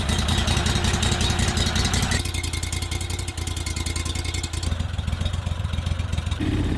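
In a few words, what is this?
boat motor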